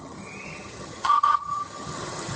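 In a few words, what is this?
steam locomotive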